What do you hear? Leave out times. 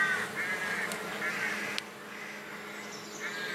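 A crow cawing over and over, short harsh calls often in pairs.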